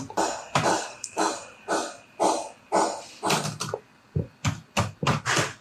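Computer keyboard keys tapped one at a time: a faint, irregular run of short clicks, about two or three a second, as an IP address is typed in.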